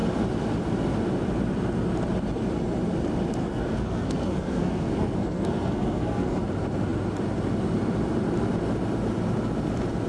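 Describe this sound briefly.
Steady engine drone and tyre noise heard inside a vehicle's cab as it drives along a snow-covered road, with a constant low hum.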